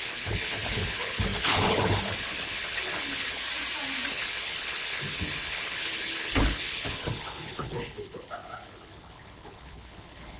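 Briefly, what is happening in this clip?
Boiled, chilled pelmeni sizzling steadily in hot butter and vegetable oil in a frying pan.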